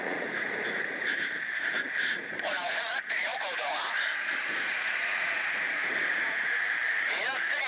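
A person's voice heard briefly about three seconds in and again near the end, over a steady high hiss.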